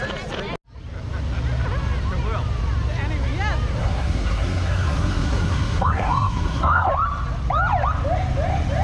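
Police motorcycle sirens giving short rising whoops from about six seconds in, running together into a quick series of yelps near the end, over a steady low rumble.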